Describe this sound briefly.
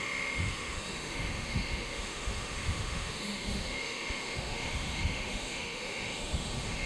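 Handheld electric massager buzzing steadily as it is pressed against a patient's back, with small uneven low thumps as its head works on the body.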